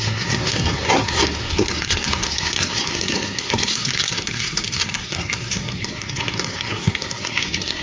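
Scattered clicks and crackles from a small wood fire and from bamboo chopsticks and skewers being handled over banana leaves, with one sharp click about half a second in.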